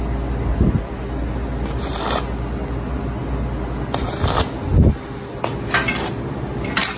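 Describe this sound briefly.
Stick-welding arc crackling in short, broken bursts as a 1.0 mm stainless electrode is struck and re-struck on 0.3 mm sheet at a very low current of about 14 A, at which the arc is hard to strike.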